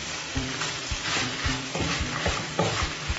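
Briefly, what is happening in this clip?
Spatula stirring shredded chicken filling in a pot on the heat.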